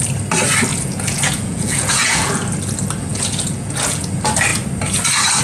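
Wooden spatula stirring chicken pieces through thick, wet masala gravy in a non-stick pot: irregular stirring and scraping strokes, the loudest about two seconds in and again around five seconds.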